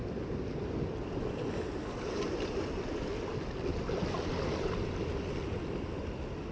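Small waves washing and breaking over shoreline rocks, a steady surf wash, with some wind buffeting the microphone.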